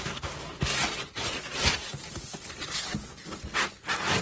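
Foam packing insert being worked loose in a cardboard shipping box: irregular rubbing and scraping of foam against cardboard, with a few soft knocks.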